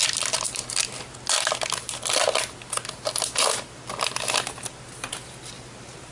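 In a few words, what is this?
card pack wrapper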